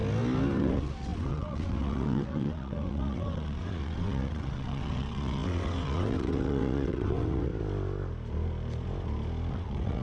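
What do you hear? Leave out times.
Several enduro motorcycles revving hard and in bursts as they climb a steep slope, their engine pitch rising and falling again and again. Voices shout over the engines.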